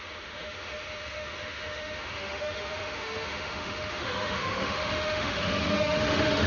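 A Renfe electric train approaches, its rumble and a steady whining tone growing louder throughout.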